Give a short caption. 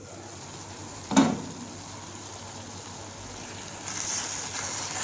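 Onions and tomatoes sizzling in a metal pan as a spoon stirs them.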